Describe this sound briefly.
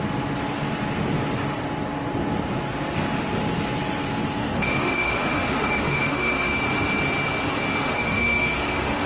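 Bhagwansons CG100 centerless grinder running with a steady whir.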